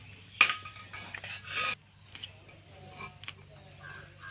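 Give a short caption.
A knife blade scraping and clicking on small climbing perch (kawai fish) and the concrete floor as the fish are scaled and cleaned.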